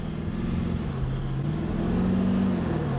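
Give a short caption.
Toyota LandCruiser engine working hard in low range while towing a caravan through soft sand.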